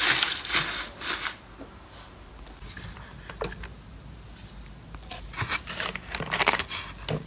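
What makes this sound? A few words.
paper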